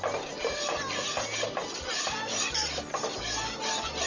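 Wire whisk beating béchamel sauce in a nonstick pot: quick, repeated strokes of the wires scraping and clicking against the pot. Milk is being whisked into a butter-and-flour roux as it thickens.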